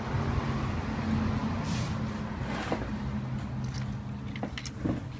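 Steady low hum under a few faint clicks and scrapes of a small part being handled on a phone's circuit board.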